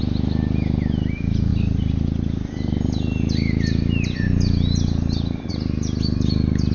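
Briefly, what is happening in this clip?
Kitten purring steadily.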